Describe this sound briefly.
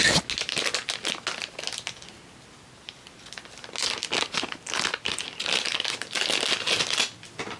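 Rustling, crinkling handling noise from the camera being handled close against clothing, in two bouts.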